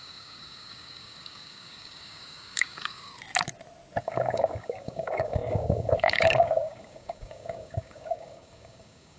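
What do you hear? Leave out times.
Sound of river water heard through a submerged action camera.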